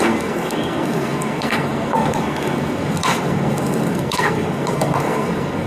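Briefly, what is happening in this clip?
A steel spoon stirring a thick, wet semolina-and-yogurt batter in a glass bowl, with irregular clinks and scrapes of the spoon against the glass.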